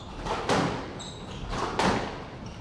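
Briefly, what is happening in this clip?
Squash rally.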